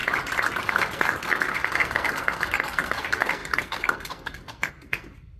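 Audience applauding, with individual claps heard, that thins to a few last claps and stops about five seconds in.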